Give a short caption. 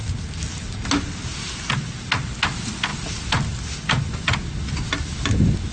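Rime ice cracking and breaking away from a frozen transmission tower.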